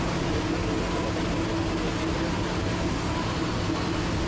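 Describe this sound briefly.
Steady mechanical hum with a wash of noise.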